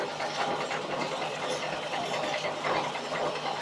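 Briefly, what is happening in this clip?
Automatic turntable bottle filling and capping machine running: a steady mechanical whirr over a low hum, with scattered faint clicks from the rotary table and capping head.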